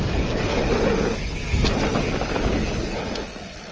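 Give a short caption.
Orange Stage 6 mountain bike rolling over a stony trail.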